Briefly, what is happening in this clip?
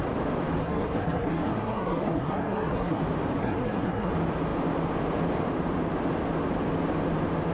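Steady road and engine noise inside a moving car's cabin, with a steady low hum.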